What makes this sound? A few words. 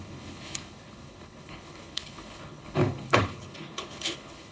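piano action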